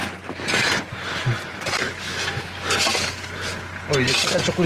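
A digging tool chopping into deep snow: several short, sharp strikes, the loudest about three seconds in.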